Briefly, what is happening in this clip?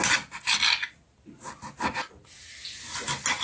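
A kitchen knife sawing through lemons on a glass cutting board, cutting thin slices.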